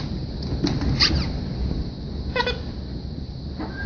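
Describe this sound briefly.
Caged white-tailed jay working at a beaded plastic toy with its beak: several sharp clicks and short squeaks, unevenly spaced.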